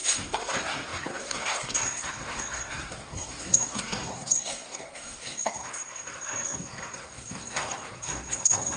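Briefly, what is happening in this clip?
English springer spaniel cadaver dog whimpering and barking, among scattered clicks and knocks.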